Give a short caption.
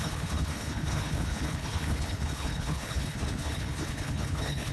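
Garrett steam traction engine climbing a hill under load: a loud, steady run of engine and road noise with a strong low rumble.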